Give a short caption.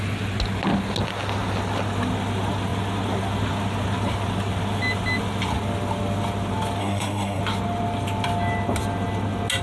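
Nikujaga simmering in a frying pan over a steady low hum.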